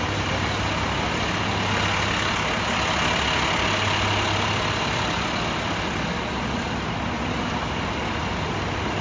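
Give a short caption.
Diesel engines of parked FDNY fire trucks running steadily at the fire scene.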